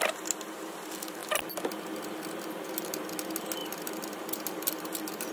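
Rapid light metallic clicking of a wrench tightening a bolt on a motorcycle's gear-shift linkage, over a faint steady hum.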